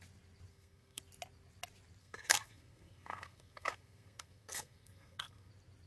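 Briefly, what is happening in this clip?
Irregular light clicks and scrapes of a metal spoon against a steamed snail shell as the meat is scooped out.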